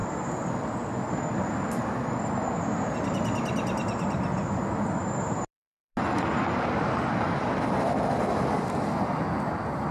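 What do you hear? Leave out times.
Steady distant road traffic noise, a continuous rumbling hiss, broken by brief silences where short clips are cut together.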